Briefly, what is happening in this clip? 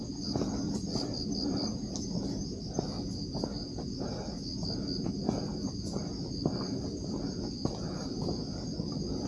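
A steady chorus of night insects trilling high and continuously, pulsing in places. Under it are the footfalls and small knocks of people walking a trail.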